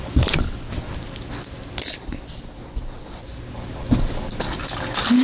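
Handling noise from a toy action figure on carpet: a thump, a couple of sharp clicks and a softer knock. Near the end comes a breathy vocal sound with a held low hum.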